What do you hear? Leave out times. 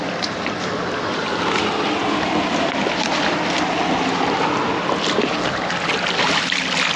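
Water sloshing and lapping at the side of a small boat, with wind on the microphone and a few sharp light knocks of gear being handled on deck.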